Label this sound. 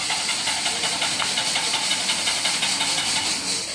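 street traffic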